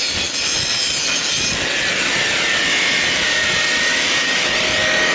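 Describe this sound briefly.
Angle grinder with a wire brush running steadily against a metal floor drain, a scouring, rasping noise over the motor's high whine, cleaning rust and old material off the drain's rim and bowl.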